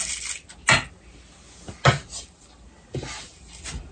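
A spoon working a crumbly graham cracker crust mixture into paper liners in a mini muffin tin: soft scraping with sharp taps of the spoon, the loudest about a second in and another about two seconds in.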